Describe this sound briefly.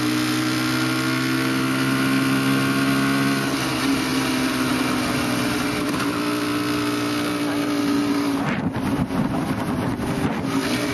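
Motorcycle engine running under way, heard from on the bike, its note dropping and climbing again several times as the throttle changes, over a steady rush of wind noise.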